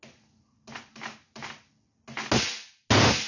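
High-voltage sparks cracking from an ion lifter's voltage multiplier supply of about 200,000 volts: about seven sharp snaps at irregular intervals, growing louder, with the loudest and longest near the end. The supply was overdriven from 28 volts of batteries instead of 24, which blew something in the multiplier.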